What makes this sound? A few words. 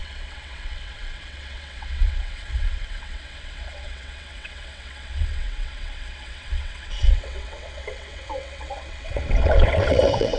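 diver bubbles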